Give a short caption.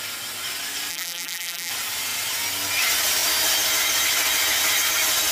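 Small electric motor spinning a paint-covered canvas.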